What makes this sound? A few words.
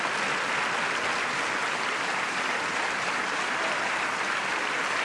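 applause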